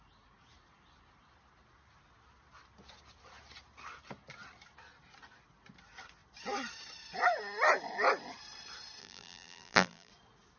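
A dog whines and yips in several loud pitched calls while an automatic ball launcher's motor hums with a steady high whine. The launcher then fires the ball with a single sharp snap.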